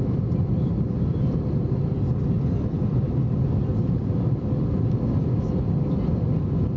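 Inside the cabin of an Airbus A320-232 in flight after takeoff: the steady low roar of its IAE V2500 turbofan engines and airflow, heard from a window seat behind the wing, with a faint steady hum.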